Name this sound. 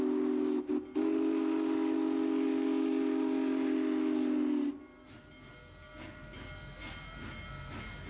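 steam whistle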